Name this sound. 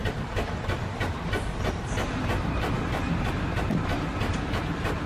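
steam engine exhaust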